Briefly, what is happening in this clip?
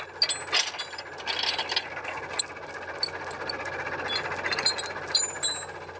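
Forestry machine's engine running steadily with a low hum.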